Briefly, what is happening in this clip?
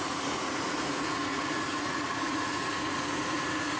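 Metal-turning lathe running steadily, a long steel workpiece spinning in the chuck while it is finished by hand.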